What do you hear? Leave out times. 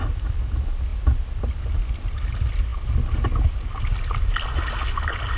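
Shallow water sloshing and splashing as a Pembroke Welsh corgi puppy wades through it, with wind rumbling on the microphone.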